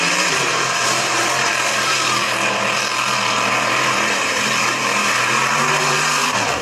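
A mud-bog truck's engine running at high revs as it ploughs through a mud pit, over a steady hiss of spraying water and mud. The engine note falls away near the end.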